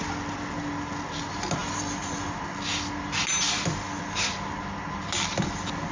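A slotted stainless steel spoon knocking and scraping against a stainless steel pot several times while stirring glutinous rice balls in hot water; the loudest clink, about three seconds in, rings briefly. A faint steady hum runs underneath.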